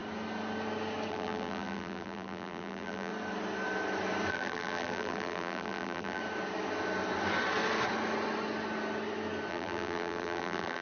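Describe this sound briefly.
Hoover Junior U1104 upright vacuum cleaner starting suddenly and running with a steady motor whine.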